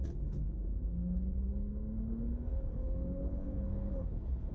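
Toyota sedan's engine pulling under hard acceleration, heard from inside the cabin over a heavy low road rumble. Its pitch rises steadily for about three seconds and then falls back a little past three and a half seconds in, as the car shifts up or eases off.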